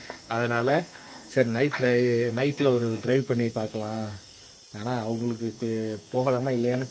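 A man talking, with crickets chirring steadily behind his voice.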